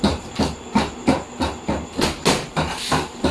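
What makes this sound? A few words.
punching bag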